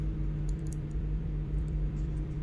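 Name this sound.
combination padlock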